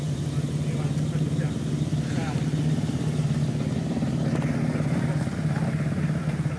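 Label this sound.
car engine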